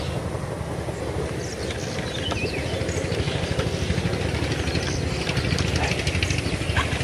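An engine running steadily, a fast low throb.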